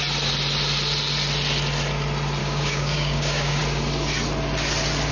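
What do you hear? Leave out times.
Small engine of a tracked mini dumper running steadily.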